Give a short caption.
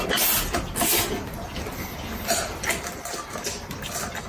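A man slurping up thick noodles with meat sauce.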